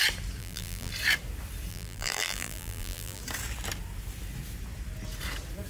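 Three short, sharp scrapes about a second apart, the first the loudest, followed by a few fainter ones.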